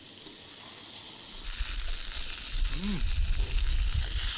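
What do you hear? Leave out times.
Northern pike fillets sizzling steadily in a small camping frying pan over a camp stove.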